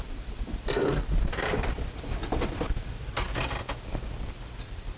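Handling noises: a couple of short rustling scrapes followed by a few light clicks as a small metal mounting bracket for window blinds is picked up and brought to the window frame.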